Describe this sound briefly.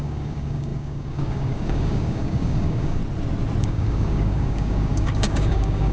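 Fuso self-loader truck's diesel engine running under load, heard from inside the cab as a steady low drone.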